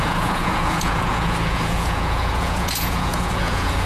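Steady outdoor background noise with a low hum, broken by two faint, sharp clicks about a second in and near three seconds.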